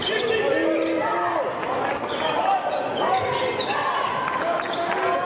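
Live basketball court sound in an arena: a ball bouncing on the hardwood floor, with short pitched squeaks and calls and voices around it.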